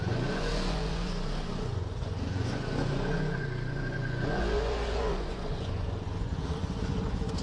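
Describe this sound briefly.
Off-road side-by-side buggy's engine, revving up and easing off several times while driving.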